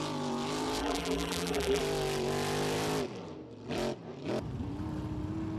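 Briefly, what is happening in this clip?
Supercharged alcohol-burning engines of flatbottom K boats running at full throttle past the camera, several boats in turn. The pitch rises and falls as they accelerate and go by.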